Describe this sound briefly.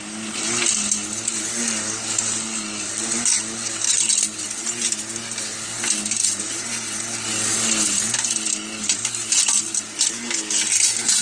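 Tractor engine running steadily while a hydraulically driven under-vine rotary mower head spins through dry grass and soil. A dense, irregular crackle of sharp metallic clicks rides over the hum as the cutter flings grit and small stones against its housing.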